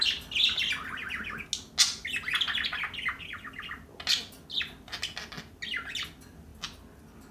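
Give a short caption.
Pet budgerigars warbling and chirping in rapid, chattering bursts with short pauses.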